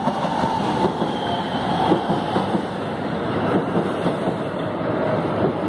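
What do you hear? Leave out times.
São Paulo Metro K-series train pulling into the station, with wheels running on the rails and the rumble of the cars passing close by the platform. A faint whine falls in pitch as the train slows.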